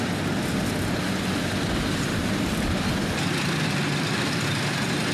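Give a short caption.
Pull-type corn picker running steadily in a cornfield, a continuous mechanical drone with a low hum.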